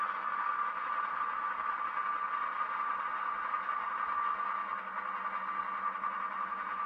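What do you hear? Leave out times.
DCC sound decoder in an N gauge Farish Class 55 Deltic model playing a Napier Deltic diesel engine running steadily through the model's small twin speakers. It is a steady drone with one strong mid-high tone over a rough hum.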